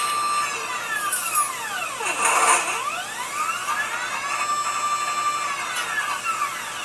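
CNC wire bender's drive motor whining as it bends 5/32-inch piano wire. The pitch holds steady, falls as the motor slows to a stop about 2 s in, then rises again as it speeds up, holds, and falls once more near the end.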